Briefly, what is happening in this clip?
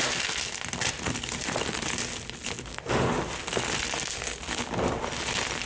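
Picsil gym chalk blocks crunching and crumbling as they are squeezed and broken by hand, a dense run of dry crackling crunches with small pieces dropping onto crushed chalk.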